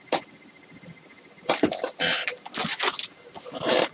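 Old magazines being handled: paper pages and covers rustling and sliding against each other in a run of short, irregular bursts from just under halfway through, after a single soft click about a third of a second in.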